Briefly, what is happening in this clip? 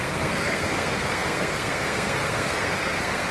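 Heavy rain driven by very strong storm wind: a steady, loud rush of noise.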